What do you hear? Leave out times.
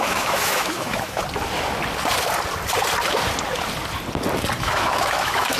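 Water splashing and trickling as a fishing net is hauled through a shallow canal, with many short, sharp splashes throughout.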